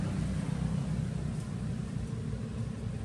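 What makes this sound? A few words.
motor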